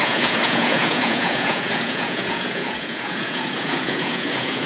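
Tri-ang Hornby 00-scale model steam locomotive and coaches running along the track: a steady motor whirr with the wheels clicking over rail joints and pointwork, the motor on half-wave controller power.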